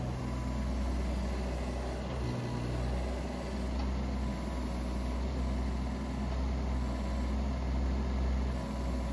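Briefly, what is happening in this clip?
JCB 15C-1 mini excavator's diesel engine running steadily while the boom, arm and bucket are worked and the machine swings, with a low hum that comes and goes as the hydraulics take load.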